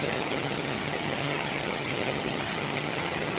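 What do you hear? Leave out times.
Mountain stream water rushing over broad rock slabs in whitewater rapids, a loud, steady, even rush close to the microphone.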